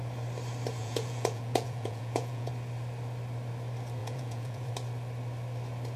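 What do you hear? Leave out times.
A shaving brush faintly working lather onto the neck under a steady low hum.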